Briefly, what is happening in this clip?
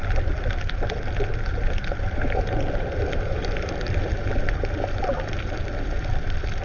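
Underwater ambience heard through a camera's waterproof housing: a steady, muffled watery rush with many faint scattered clicks.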